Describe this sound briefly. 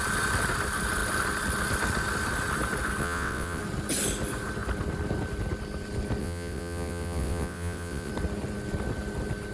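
Helicopter in flight.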